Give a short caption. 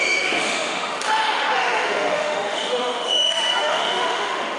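Badminton doubles rally in a large, echoing sports hall: repeated sharp racket hits on the shuttlecock and footfalls on the wooden court, with voices talking throughout.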